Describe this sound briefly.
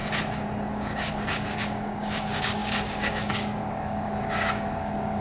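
Chef's knife slicing a red onion on a wooden cutting board: runs of quick, crisp cuts in short bursts with pauses between, over a steady low hum.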